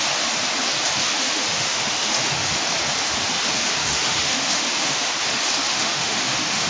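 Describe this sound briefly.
Steady rainfall: an even hiss with scattered sharper drop ticks.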